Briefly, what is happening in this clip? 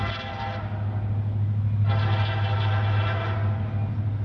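Air horn of an approaching EMD SD40-2 diesel locomotive sounding six blasts, long and short mixed.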